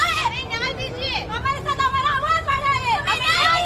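Women's raised voices calling out, high-pitched and continuous, over a steady crowd murmur.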